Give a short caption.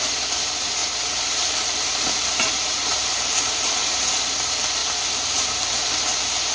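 Cubes of beef chuck flap and chopped vegetables sizzling steadily in a stainless steel frying pan, with scattered clicks and scrapes of metal tongs against the pan as the pieces are turned.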